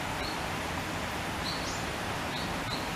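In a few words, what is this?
bird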